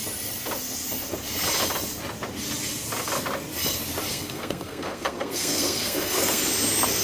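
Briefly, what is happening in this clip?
Onboard running sound of a JR East 201-series thyristor-chopper electric train under way: a steady rumble and hiss of wheels on rail with clicks from rail joints and thin high squealing tones from the wheels.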